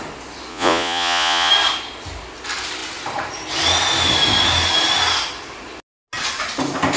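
Cordless power drill running in two bursts of about a second and a half each, a steady high whine. It is followed near the end by a few knocks and clatter.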